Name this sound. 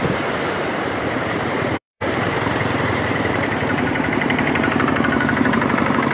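floodwater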